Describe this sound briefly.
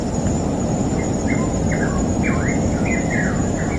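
Many birds chattering in quick, short chirps over the steady low wash of distant waves breaking on rock, with a thin, steady high-pitched tone above them.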